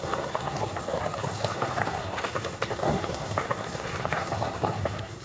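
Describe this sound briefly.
Mutton curry in a karahi bubbling faintly at a simmer in its tomato and coconut-oil gravy, with a spatula stirring through it and now and then knocking against the pan.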